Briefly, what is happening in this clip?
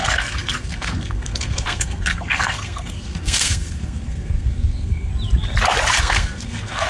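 Hands digging and scooping wet mud in shallow water, with repeated sloshes and splashes.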